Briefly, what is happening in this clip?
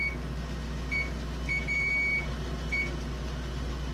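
Ricoh MP C copier's control panel beeping as its touchscreen keys are pressed repeatedly.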